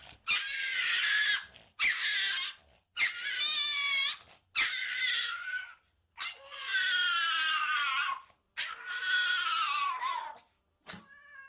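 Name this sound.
cat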